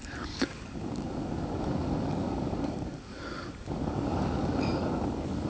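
A person blowing steadily on smouldering tinder to coax a glowing ember into flame. There are two long blows with a short pause for breath between them.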